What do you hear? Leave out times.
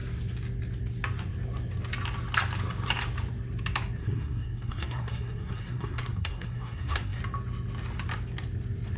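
Scattered light clicks and taps of a ribbon-cable connector and wiring being handled and pushed onto a freeze dryer's relay board, over a steady low hum.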